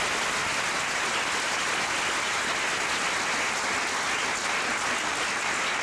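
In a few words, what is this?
audience applause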